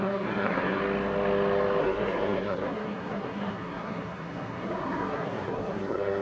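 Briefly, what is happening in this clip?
Low-flying military helicopters overhead: a loud, continuous engine and rotor drone with a steady hum that swells and fades as the aircraft pass.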